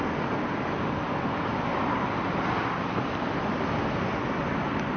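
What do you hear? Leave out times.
Steady, dense road traffic noise.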